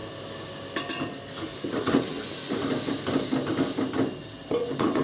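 Tomatoes and masala sizzling in hot oil in a metal pot while a wooden spoon stirs them, the sizzle swelling loudest in the middle. A few sharp knocks of the spoon against the pot, about a second in and near the end.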